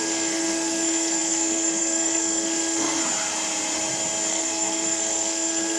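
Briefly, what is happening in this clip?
1984 Hoover Compact S3196 cylinder vacuum cleaner running steadily while its floor tool is pushed over carpet.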